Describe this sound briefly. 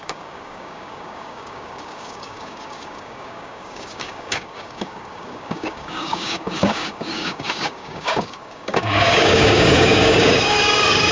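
A few light clicks and taps of hands handling a marking tool and a board.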